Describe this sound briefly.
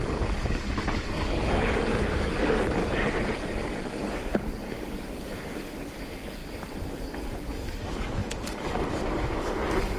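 Mountain bike descending a dirt downhill trail at speed: wind rushing over the microphone mixed with tyres rolling and the bike rattling.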